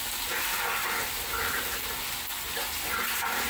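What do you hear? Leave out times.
Spice paste frying in oil in a wok, with a metal spatula stirring and scraping the pan several times.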